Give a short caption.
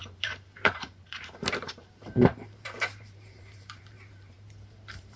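Scattered small clicks and knocks of the DeWalt DCH273 SDS drill's plastic housing and internal parts as it is pried open and its gearbox lifted out.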